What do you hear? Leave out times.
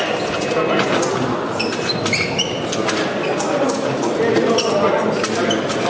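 Épée bout in a large hall: a steady run of sharp clicks and thumps from the fencers' footwork on the piste and their blades, under voices around the strip.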